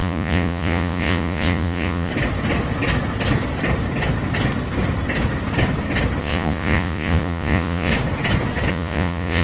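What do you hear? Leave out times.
Fishing boat's engine running steadily.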